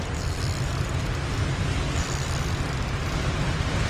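Steady rumble of wind on the microphone mixed with the wash of surf breaking on a rocky shore.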